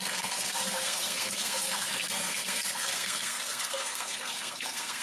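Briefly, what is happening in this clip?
Hot liquid, recirculated wort or sparge water, pouring steadily from a hose and splashing into a stainless steel brew pot during the mash-out.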